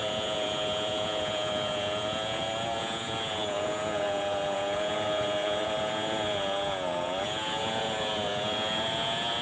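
Two-stroke chainsaw running at high revs, cutting into a thick bendo (Artocarpus) trunk. The engine note sags briefly under load about six and a half seconds in, then recovers.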